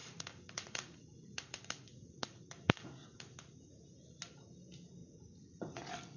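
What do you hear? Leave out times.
Wooden spatula stirring and scraping cumin seeds frying in hot oil in a kadai, with a light sizzle and scattered sharp clicks against the pan.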